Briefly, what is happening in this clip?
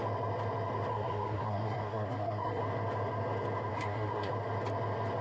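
Fishing boat's engine running steadily under way, an unbroken drone with a low hum and a fixed higher whine.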